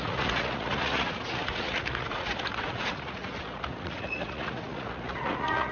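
Outdoor ambience: wind noise on the microphone over a steady hum of city traffic.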